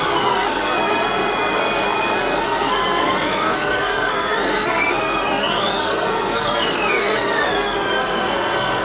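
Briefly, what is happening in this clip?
High electrical whine with overtones from a pulsed bifilar-inductor test circuit, over a steady hiss.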